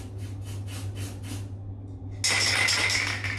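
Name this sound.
spray paint can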